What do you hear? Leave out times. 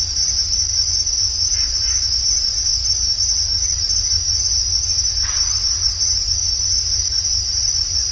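Night-time field recording from a recorder left in a wooded tree line: a steady, high, rapidly pulsing insect chorus over a low hum, with a few faint short calls now and then.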